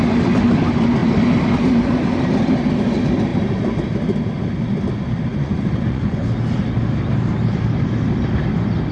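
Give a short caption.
ALCO WDM-3A diesel-electric locomotive passing with an express train.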